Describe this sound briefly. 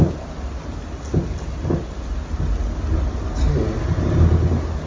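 Movement noise from a person practising tai chi.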